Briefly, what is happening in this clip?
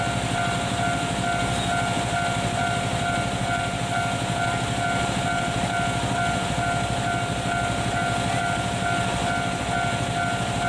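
Japanese level-crossing warning bell ringing steadily in quick, even repeats, over the low rumble of a KiHa 47 diesel railcar set rolling slowly toward the crossing.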